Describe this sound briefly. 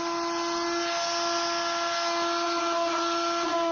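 Electric quarter-sheet palm sander running steadily at full speed, a constant hum, used to smooth the jagged cut edge of a polystyrene foam board.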